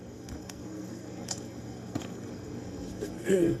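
A few faint, sparse clicks of disassembled pistol parts being handled over a steady low hum, then a man clearing his throat near the end, which is the loudest sound.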